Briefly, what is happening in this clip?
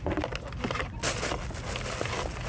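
Cats playing with a wand toy's plastic streamer and a cardboard box.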